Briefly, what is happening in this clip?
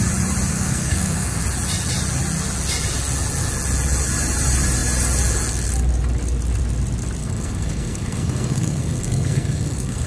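Folding bike's rear wheel spinning freely.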